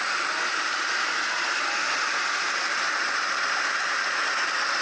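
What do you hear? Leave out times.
Steady hiss of a small gas burner flame heating the hot cylinder of a homemade Stirling engine.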